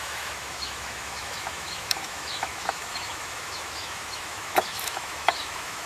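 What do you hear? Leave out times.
Garlic cloves being peeled and cut with a chef's knife on a wooden cutting board.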